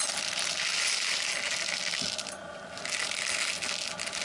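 Small PLA plastic pellets being poured from a plastic bag into a dish: a faint patter of many tiny clicks with crinkling of the bag, pausing briefly a little past the middle before trickling on.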